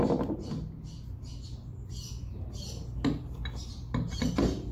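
Hard clicks and taps of a bow sight and its mounting hardware being handled on a sight-leveling jig: one sharp click with a brief ringing decay at the start, then a few lighter clicks near the end.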